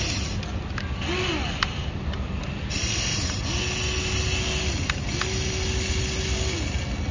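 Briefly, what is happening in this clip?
Huina RC excavator's electric motors whining as they drive the boom, stick and bucket.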